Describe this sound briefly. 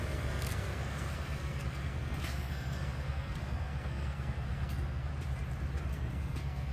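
Orion VII 3G diesel bus idling at a stop, a steady low engine rumble.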